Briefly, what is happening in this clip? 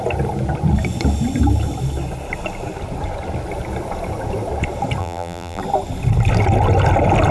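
Scuba diver breathing through a regulator, heard underwater.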